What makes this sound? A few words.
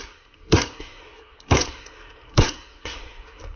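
shotgun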